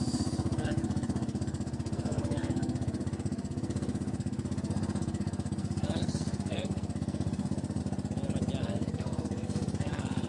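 A small engine running steadily close by, with a fast, even beat.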